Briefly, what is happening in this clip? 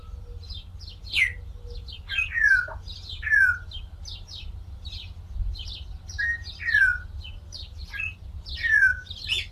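Small birds chirping.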